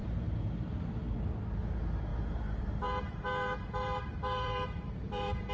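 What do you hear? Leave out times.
Tow trucks passing in a line with heavy engines running.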